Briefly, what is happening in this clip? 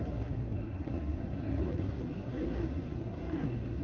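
Union Pacific double-stack intermodal train's well cars rolling steadily past: a loud, even running noise of steel wheels on the rails that does not let up.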